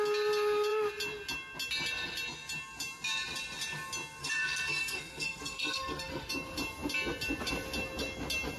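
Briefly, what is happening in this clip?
Steam whistle of the 1873 Mason 0-6-4T locomotive Torch Lake blowing a chime-like chord in separate blasts.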